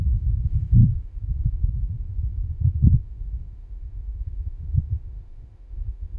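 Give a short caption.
Low, uneven rumble of wind buffeting the microphone, with a few soft knocks.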